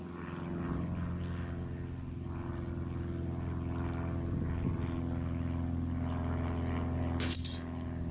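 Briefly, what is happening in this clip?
A steady engine drone with slowly shifting pitch, like a distant propeller aircraft or machinery.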